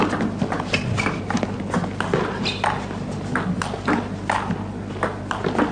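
Table tennis rally: the celluloid ball clicks off the rackets and bounces on the table in a quick, irregular series of sharp pops, several a second.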